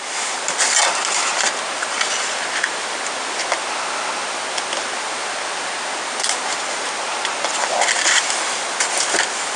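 Cardstock being handled and pressed down on a craft mat: a few scattered light taps and paper rustles over a faint steady hiss, the sharpest tap about six seconds in and a cluster of small taps near the end.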